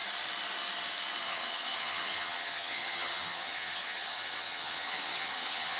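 Electric dog grooming clippers running steadily as the blade shears through a miniature schnauzer's curly coat, giving a constant whine over a hiss.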